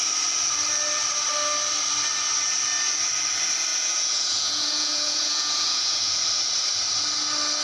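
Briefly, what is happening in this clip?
CNC router spindle whining steadily while a small carving bit cuts a relief pattern into a wooden panel.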